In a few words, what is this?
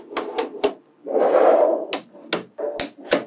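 magnetic balls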